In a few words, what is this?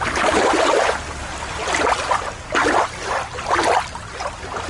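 water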